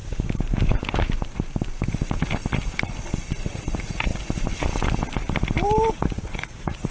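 Mountain bike clattering over a rough dirt trail: a dense, irregular run of knocks and rattles over a low rumble. About five and a half seconds in comes a brief rising squeak.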